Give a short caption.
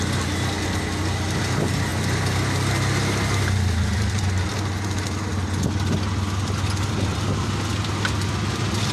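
Auto-rickshaw (tuk-tuk) engine running steadily as it drives along, heard from the open passenger cab.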